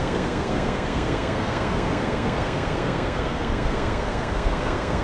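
Steady rush of sea surf breaking on the beach, with some wind noise mixed in.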